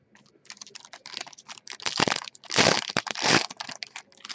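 Foil wrapper of a Panini Prime Signatures trading-card pack being torn open and crinkled by hand: a run of crackling rustles that starts about half a second in and is loudest in the middle.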